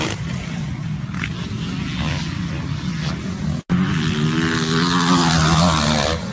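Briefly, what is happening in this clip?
Motocross dirt bike engines revving up and backing off across a run of short, abruptly cut clips, with people's voices over them.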